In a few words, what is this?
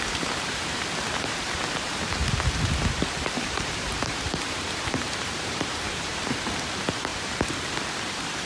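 rain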